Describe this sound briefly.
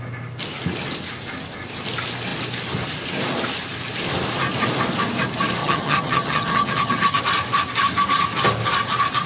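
Water spraying hard into a stainless-steel sink over a whole salmon, splashing as gloved hands rub the fish clean.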